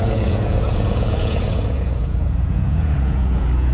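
A car engine running with a deep, steady rumble that grows stronger about three seconds in.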